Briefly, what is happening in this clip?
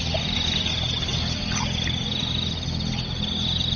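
Insects chirping in the surrounding grass and trees: a continuous high drone layered with a pulsing, on-and-off trill, with a few faint clicks.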